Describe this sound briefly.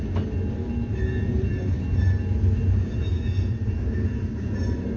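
Freight cars rolling past on the rails: a steady low rumble of wheels on track.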